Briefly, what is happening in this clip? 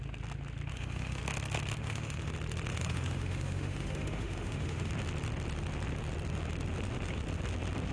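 Cruiser motorcycle engine running at road speed, with wind rushing across the microphone.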